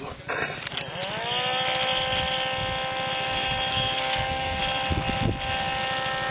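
An electric chimney blower fan on a miniature steam locomotive starts with a few clicks, spins up with a rising whine about a second in, and settles into a steady pitch. It is drawing the fire while the boiler has no steam pressure yet.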